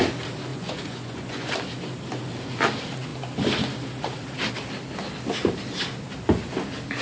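An adult Vizsla and a Vizsla puppy playing on carpet: scattered soft taps and thumps of paws and bodies at irregular intervals.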